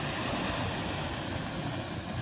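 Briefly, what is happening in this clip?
Muddy flash floodwater rushing across a valley floor.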